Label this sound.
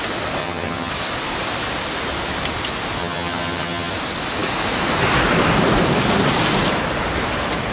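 ocean waves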